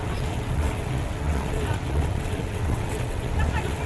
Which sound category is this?
Soundscapes > Urban